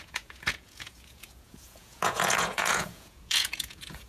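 Small plastic Lego pieces clicking and clattering as they are handled and set down on a table: a few light clicks, then a louder rattling clatter lasting about a second, and a short one near the end.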